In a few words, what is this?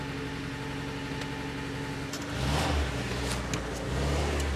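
car engine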